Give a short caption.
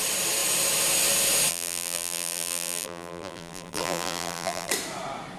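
Automated multi-spindle assembly station working on a V8 cylinder head: sharp metallic clicks and clanks, scattered and in short clusters.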